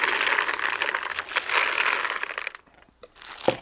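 Dry compressed straw pellets pouring from a plastic bowl into a plastic plant pot: a rattling patter that thins out and stops about two and a half seconds in. A single click near the end.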